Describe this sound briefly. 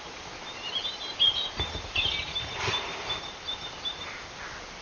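Small songbirds singing.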